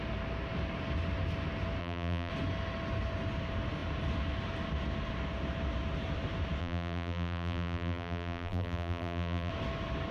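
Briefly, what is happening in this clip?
An R160 subway train running at speed on elevated track, heard from inside the front car: a steady rumble of wheels on rail with occasional sharp clacks.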